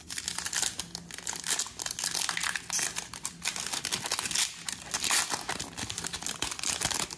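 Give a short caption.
Foil wrapper of a Panini Prizm Draft Picks football card pack being torn open and crinkled by hand.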